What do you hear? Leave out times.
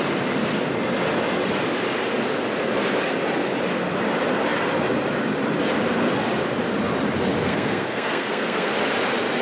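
Double-stack intermodal container cars rolling past close by: a steady rumble and rattle of steel wheels on rail, with scattered clacks as the wheels cross rail joints.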